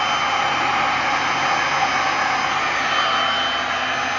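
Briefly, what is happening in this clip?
Electric heat gun with a flat spreader nozzle running steadily over wet epoxy resin: an even blowing rush with a thin high whine.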